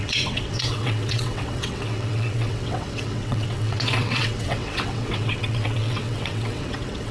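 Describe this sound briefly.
Closed-mouth chewing of a mouthful of grilled corn kernels, with a few short, sharp wet clicks and smacks, over a steady low hum.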